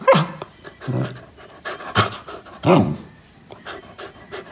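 Samoyed puppy "whispering" on command: about four soft, breathy woofs, two of them with a pitch that falls away.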